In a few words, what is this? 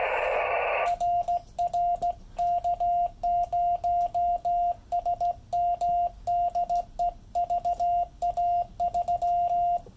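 radio transceiver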